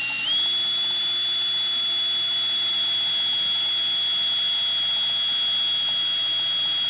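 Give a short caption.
Cordless drill running under load as it bores a rivet hole through a wind diffuser and LED light bar housing.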